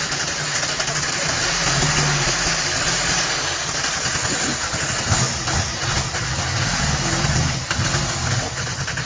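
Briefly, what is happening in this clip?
Engine of the homebuilt Buffalo off-road vehicle running at low speed, a steady low rumble.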